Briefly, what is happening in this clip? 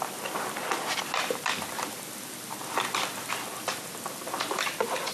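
A dog chewing and crunching small treats, a run of short irregular crackles and clicks, with the taps of its paws shifting on a hardwood floor.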